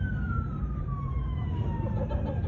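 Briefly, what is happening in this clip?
Police siren wailing.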